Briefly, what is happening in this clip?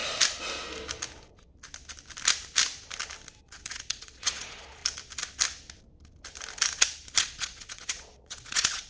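3×3 speed cube being turned fast in the hands.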